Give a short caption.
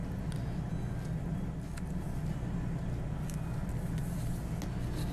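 Rustling and scraping of vinyl stencil film and transfer tape being peeled and rubbed down onto a painted wooden block, with scattered light clicks and knocks. A steady low hum runs underneath.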